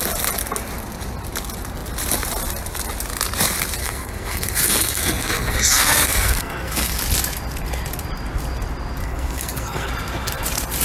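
Dry twigs and dead brush crackling and rustling as someone pushes through dense, dry undergrowth, with a louder burst of rustling about five and a half seconds in.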